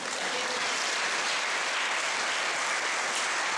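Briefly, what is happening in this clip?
Audience applauding.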